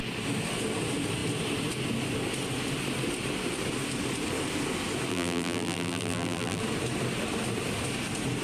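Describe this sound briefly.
Easyfun EF-WB01 ball washing machine running: its suction blower draws plastic play balls through the hoses and they clatter through the washer, a loud steady mechanical din with a thin high whine over it.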